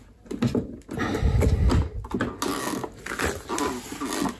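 Andrew James vacuum sealer's lid being unlatched and lifted, with scattered plastic clicks, and the freshly sealed plastic bag rustling as it is handled about a second in.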